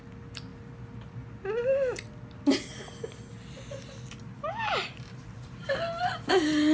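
A young girl's whimpering cries, short squeals that rise and fall at about one and a half, four and a half and five and a half seconds in, then a longer falling moan near the end, her reaction to the intense sourness of a sour candy in her mouth. A sharp click about two and a half seconds in is the loudest moment.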